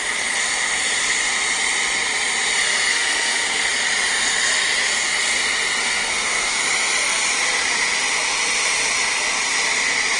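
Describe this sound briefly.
Nickel Plate Road 765's steam boiler venting excess steam through the safety valves atop the boiler: a loud, steady hiss that runs without a break. It is the sign of a boiler at full pressure blowing off built-up steam while the locomotive stands and cools.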